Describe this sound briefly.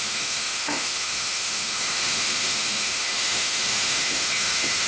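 Ground onion, garlic and curry-leaf paste sizzling steadily in hot oil in an aluminium pressure cooker, stirred with a steel ladle.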